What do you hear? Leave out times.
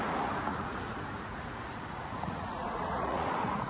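Street traffic: several cars pass one after another, each swelling up and fading away, over a steady road hum.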